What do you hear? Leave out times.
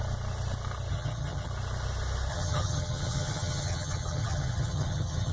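Piston engine of a high-wing light aircraft running at low taxi power, a steady low drone heard from inside the cabin.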